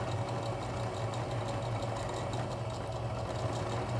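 Electric sewing machine running steadily, stitching an appliqué onto fabric: a constant motor hum with rapid needle ticks.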